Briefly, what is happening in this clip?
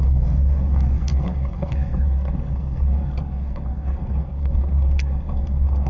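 Cyclocross bike riding over rough, muddy grass: a steady rumble and wind buffeting on the bike-mounted action camera's microphone, with scattered sharp clicks and rattles from the bike.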